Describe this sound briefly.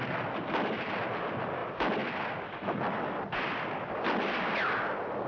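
Battle sounds of gunfire and artillery: a few sharp bangs.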